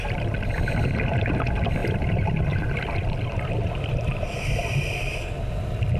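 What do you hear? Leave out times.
Scuba diver breathing through a regulator underwater, heard through the camera housing.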